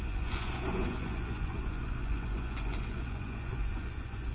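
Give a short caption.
Case Puma 195 CVX tractor's diesel engine running steadily as it tows a Grimme SE 150/170-60 two-row potato harvester up alongside a trailer: a steady low hum with a few faint clicks.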